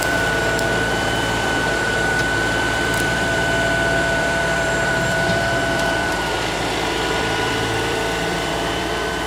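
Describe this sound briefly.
LS XR3135 compact tractor's diesel engine running under load as the front loader bucket pushes brush and soil.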